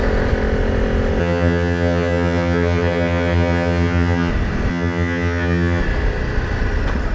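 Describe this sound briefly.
Honda CRF300 Rally's single-cylinder engine running under way on a gravel road.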